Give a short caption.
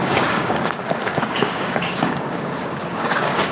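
Footsteps on pavement of a person running from a lit firecracker, with a few sharp clicks.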